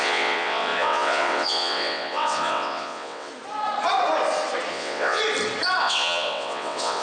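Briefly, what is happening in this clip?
Basketball being dribbled on a hardwood gym floor, with many sharp bounces, under the chatter and shouts of players and spectators echoing in a large gymnasium.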